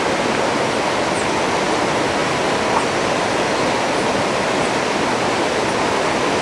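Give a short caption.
River rapids rushing steadily over rocks, a constant even white-water noise.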